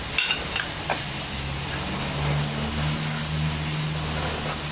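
Silicone spatula stirring thick barbecue sauce in a nonstick saucepan, under a loud steady hiss. A low hum joins about a second in.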